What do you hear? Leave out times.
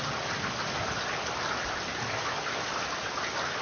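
Heavy rain falling steadily as an even hiss.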